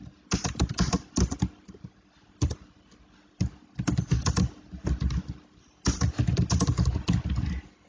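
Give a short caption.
Typing on a computer keyboard: runs of rapid, irregular key clicks broken by short pauses.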